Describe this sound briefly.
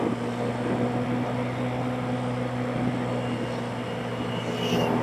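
Motorbike engine running steadily at cruising speed, heard from the bike itself, with wind rushing over the microphone.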